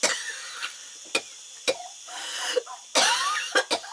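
A woman coughing several times in short, harsh bursts, with a breathy gasp between the coughs.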